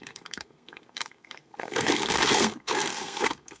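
Clear plastic bag crinkling as a bagged football jersey is handled. There are scattered small crackles at first, then two longer rustling bursts about two and three seconds in.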